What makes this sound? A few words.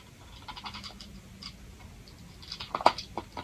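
toy packaging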